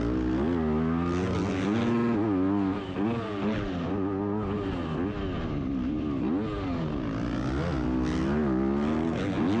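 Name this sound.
dirt bike engine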